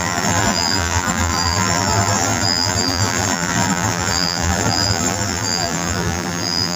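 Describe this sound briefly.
Insects chirping.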